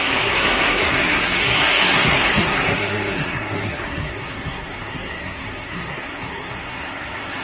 Husener Str., Paderborn, Germany - Busy Street
Binaural recording 40min